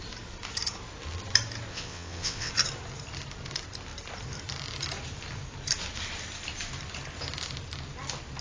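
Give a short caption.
Hand tools working on a motorcycle's rear number-plate bracket and tail fairing: scattered small clicks and metallic ticks of a screwdriver or spanner on fasteners, metal plate and plastic. A steady low hum runs underneath.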